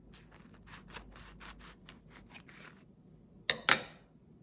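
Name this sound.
scissors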